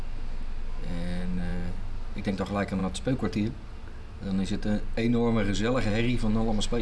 Wijkagent Arthur is gespitst op geluiden
Wijkagent Arthur vertelt over de geluiden van de Stevenshof en hoe hij luister als agent